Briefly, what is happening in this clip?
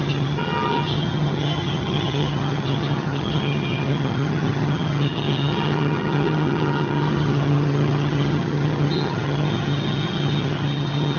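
City street traffic of cars and motorbikes running steadily.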